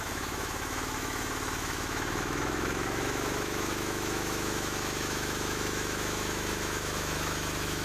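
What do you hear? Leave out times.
Portable band sawmill running as its saw head cuts along a log, a steady machine drone.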